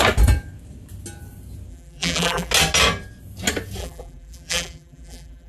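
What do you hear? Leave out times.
Metal handling noises: a diamond-plate sheet scraping and knocking on a drill press table, with tools clinking. It comes as a string of short clatters and scrapes.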